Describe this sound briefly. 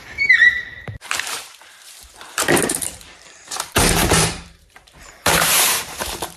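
Padded paper mailer being handled: a few thumps and short rustles.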